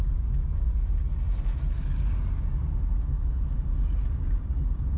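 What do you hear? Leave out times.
Steady low rumble of a car driving, its engine and tyres running continuously.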